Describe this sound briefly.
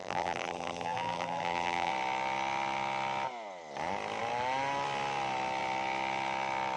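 Stihl two-stroke chainsaw running at full throttle under load while ripping lengthwise along a waru (sea hibiscus) log.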